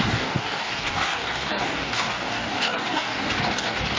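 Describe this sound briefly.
Small courtyard fountain: water welling out of the top of a concrete column and splashing into its basin, a steady splashing that grows louder as it comes nearer.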